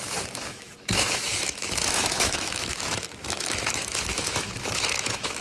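Paper sandwich wrapper crinkling and rustling as it is pulled open and unfolded by hand, louder from about a second in.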